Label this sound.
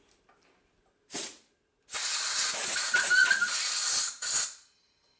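air blow gun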